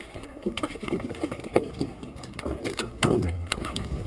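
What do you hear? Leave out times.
Gillnet being hauled and picked over the side of a boat: irregular knocks and clatter over a steady wash of water noise, muffled by a waterproof camera case.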